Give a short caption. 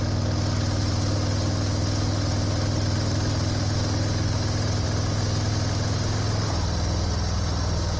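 1930 BSA 770 cc V-twin motorcycle engine running steadily on the road.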